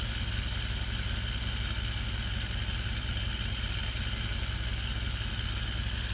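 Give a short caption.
Land Rover Discovery engine running.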